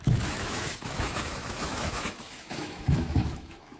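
Thin plastic bag crinkling and rustling as it is pulled off a small desk fan, with a couple of soft knocks about three seconds in.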